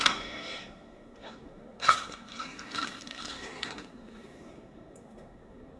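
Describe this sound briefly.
Supplement tablets and their containers being handled, heard as three bursts of noisy clatter.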